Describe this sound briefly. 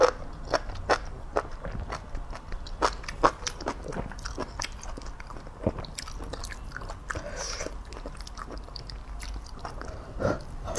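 A person slurping noodles out of a spicy broth and chewing, with close-up wet mouth clicks between several loud slurps.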